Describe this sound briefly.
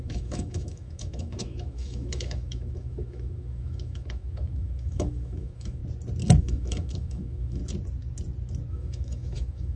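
Hand ratchet with an 8 mm socket clicking in irregular runs as it backs out the bolts on a raw water pump cover.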